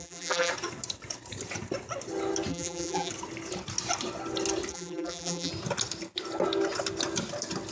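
Scattered light clicks and taps of a socket wrench and extension turning a spark plug in its plug well, with a faint hum coming and going.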